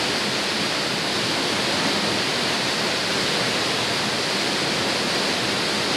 Sospirolo BL, Italia - La Soffia
The thunderous noise of the "La Soffia" waterfall.
BL, VEN, Italia, 24 August 2019